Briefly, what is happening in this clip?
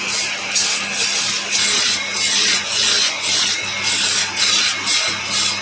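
Wood lathe running while a hand-held turning chisel scrapes and cuts a spinning blank of laminated wood rings.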